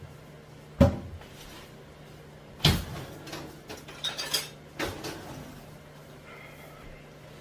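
Several sharp knocks and thumps of things being handled and bumped. The loudest come about half a second in and about two and a half seconds in, with lighter clattering and another knock after them.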